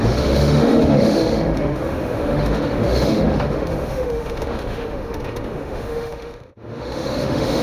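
Land Rover Discovery's engine running under load as it crawls over rough off-road ground, heard from inside the cabin. The sound drops out sharply for a moment about six seconds in, then picks up again.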